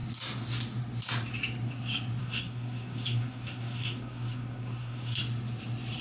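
Wide-tooth comb drawn through wet curly hair: a series of short, faint rasping strokes, about one a second, over a low steady hum.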